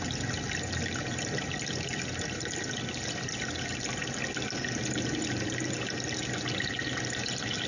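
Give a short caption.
Aquarium water bubbling and trickling steadily as air bubbles rise through the tank, with a faint low hum underneath.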